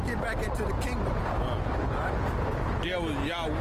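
Men talking, clearly about three seconds in, over a steady low rumble of street background noise.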